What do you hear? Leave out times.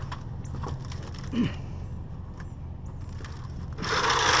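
A long strip of painted sheet-metal trim being bent over by hand, scraping and crumpling against asphalt in three bouts.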